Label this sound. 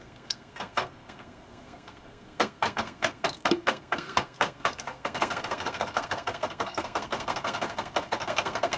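spoon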